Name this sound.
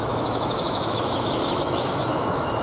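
songbird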